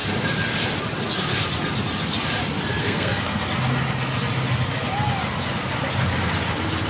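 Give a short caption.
Outdoor ambience: a steady high insect drone with a few short bird chirps scattered through it.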